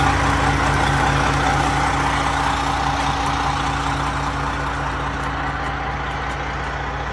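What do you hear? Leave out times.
Diesel engine of a drywall delivery boom truck running steadily while its crane lifts drywall, a continuous hum with a constant pitch.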